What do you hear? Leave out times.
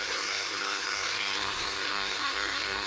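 Electric dog grooming clippers running in a steady buzz, brightening now and then as the blade works through the coat.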